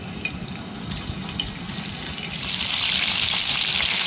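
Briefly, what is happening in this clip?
Pieces of raw meat sizzling in hot oil on a cast-iron grill pan set on a wood stove.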